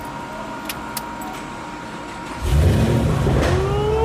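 Chevrolet Camaro SS V8, running through long-tube headers with no catalytic converters, goes from quiet to a loud low rumble about two and a half seconds in. The rumble holds, with a whine rising in pitch and then levelling off over it.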